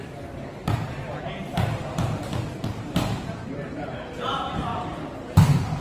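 Volleyball bounced a few times on a hardwood gym floor, then a louder sharp slap near the end as the ball is struck on the serve.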